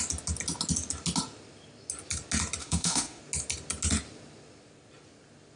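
Typing on a computer keyboard: two quick runs of key clicks with a short pause between them, stopping a little over three and a half seconds in.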